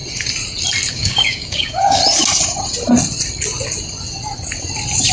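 Birds chirping, with short handling noises from a wet cast net being hauled up onto a muddy bank.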